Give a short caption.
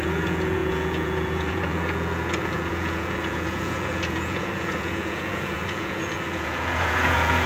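John Deere 6210R tractor's six-cylinder turbo diesel (PowerTech PVX, 6.8 litres) running steadily under load while pulling a five-furrow reversible plough through soil.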